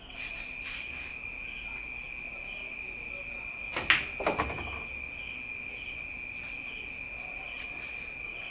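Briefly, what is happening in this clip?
Crickets chirping steadily in a high, pulsing trill. Two louder pool-ball clacks break through it.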